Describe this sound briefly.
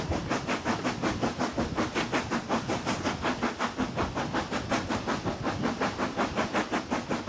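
Steam locomotive working hard at the head of the train: the thrash of its fast, regular exhaust beats.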